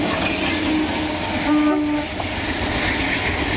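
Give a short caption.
ALCO diesel locomotives working hard under load with a passenger train, their engine throb growing louder as they approach. As the passenger cars pass on the curve, wheel flanges squeal and the wheels click over the rail joints.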